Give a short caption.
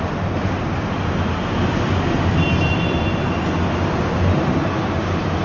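Steady rush of distant road traffic, with no clear rises or breaks.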